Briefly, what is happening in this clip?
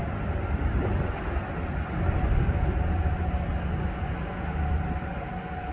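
Tornado wind: a steady low rumbling roar with gusty wind rushing over the phone's microphone.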